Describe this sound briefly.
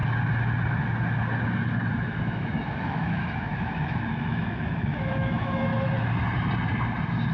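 John Deere 5050D tractor's three-cylinder diesel running steadily under load while driving a Raja straw reaper through wheat stubble.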